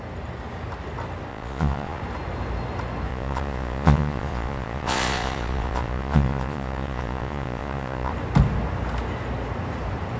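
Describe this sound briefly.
Dumbbell power cleans on a wooden floor.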